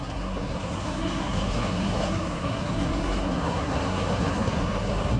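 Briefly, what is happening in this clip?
International Harvester 3588 2+2 tractor's turbocharged six-cylinder diesel running steadily under way as the tractor turns and drives off.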